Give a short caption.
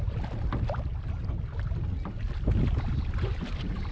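Wind rumbling on the microphone over river water lapping and slapping against a small wooden boat's hull.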